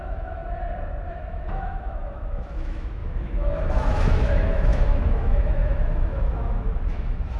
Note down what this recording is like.
singing guys in the streets of Gijon